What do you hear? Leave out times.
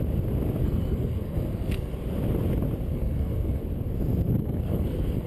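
Airflow buffeting the microphone of a camera on a paraglider in flight.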